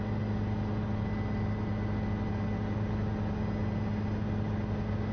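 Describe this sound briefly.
Helicopter engine and rotor noise, a steady unbroken drone with a deep hum.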